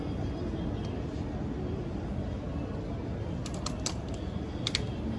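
Steady city street noise with traffic running. About two thirds of the way through come a handful of short, sharp clicks.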